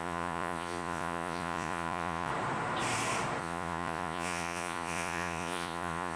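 Kintetsu electric train running, heard from the cab: a steady rumble of wheels and motors on the rails, with three short hissing bursts a little past the middle.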